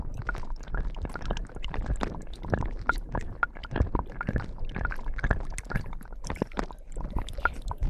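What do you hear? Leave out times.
Slime being squished and kneaded close to the microphone: a continuous run of wet squelches with many small irregular pops and clicks.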